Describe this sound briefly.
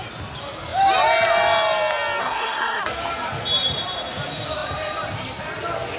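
Indoor volleyball play in a large echoing gym: the ball being struck and bouncing on the court.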